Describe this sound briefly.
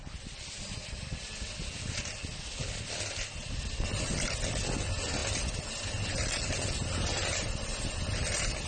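Electric hand mixer running, its beaters whipping butter, sugar and eggs into cake batter in a bowl, with a steady motor hum and the beaters clicking against the bowl.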